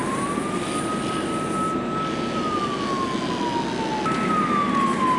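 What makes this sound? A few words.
siren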